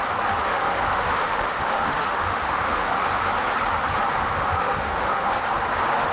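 Steady road noise from a car driving along: tyre and wind noise over a low engine rumble, growing slightly louder near the end.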